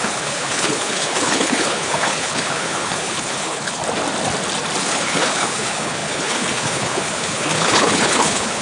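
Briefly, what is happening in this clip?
Wind buffeting the microphone over open water, with water splashing and lapping around a small boat.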